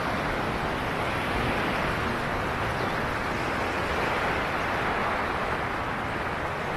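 Gentle sea waves washing onto a sandy beach, a steady rush of surf with some wind.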